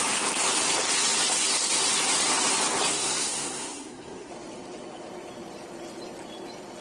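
Diced onion and vegetables frying in a steel pan on a gas camping stove: a loud, steady sizzle with crackles as they are stirred with a wooden spoon. About three and a half seconds in it drops to a much fainter simmer.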